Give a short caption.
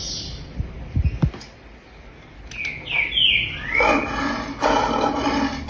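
Birds chirping in quick, short falling notes, played from a wildlife sound recording through a device's speaker.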